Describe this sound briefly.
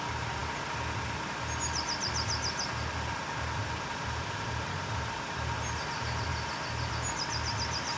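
Level crossing warning alarm sounding a steady tone at its reduced night-mode volume, with a low rumble underneath.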